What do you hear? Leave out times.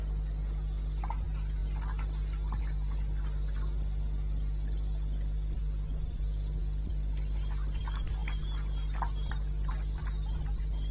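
Crickets calling.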